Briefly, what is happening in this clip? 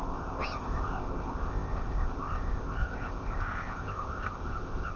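A flock of geese calling.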